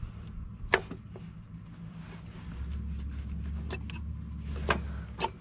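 Scattered metallic clicks and clinks of parts and tools being worked by hand in a diesel truck's engine bay, over a low steady hum. A deeper hum joins about two and a half seconds in and stops shortly before the end.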